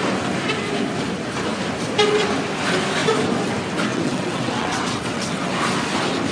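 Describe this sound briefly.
Loaded container wagons of a freight train rolling steadily past over a bridge.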